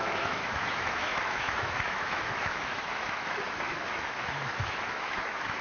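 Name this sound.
audience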